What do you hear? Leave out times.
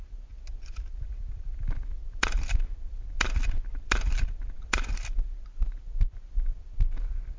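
Shotgun firing six shots in quick succession.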